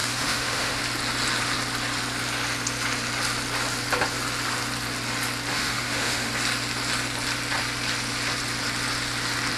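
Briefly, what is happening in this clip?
Ground turkey with diced bell peppers and onion sizzling in a frying pan over fairly high heat as it is broken up and stirred with a spoon. A steady frying hiss over a low hum.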